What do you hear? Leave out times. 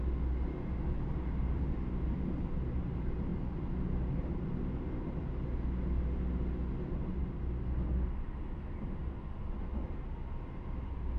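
Interior running noise of a Seibu 9000 series electric train fitted with Hitachi IGBT inverter drive, travelling at speed between stations. Wheels on rail give a steady rumble.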